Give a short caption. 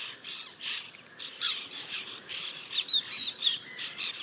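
A colony of white-winged terns calling, many short calls overlapping densely.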